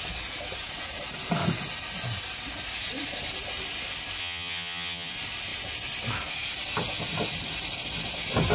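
Steam hissing steadily from a steam radiator's leaking vent valve, with a few faint knocks of handling in between.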